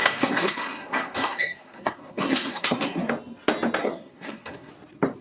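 Clattering and knocking of metal objects being moved about in a cluttered pile, with a brief metallic ring about one and a half seconds in.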